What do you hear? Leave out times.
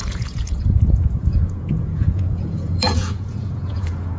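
Wooden spatula stirring chopped parsley and oyster mushrooms in a non-stick frying pan: soft rustling.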